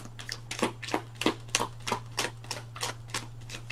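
Tarot cards being shuffled by hand: a quick, irregular run of crisp card snaps, about five a second, over a steady low hum.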